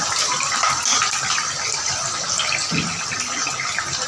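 Besan-battered cauliflower pakoras deep-frying in hot oil, a steady sizzling hiss. A few light clicks come about a second in and a soft knock about three seconds in.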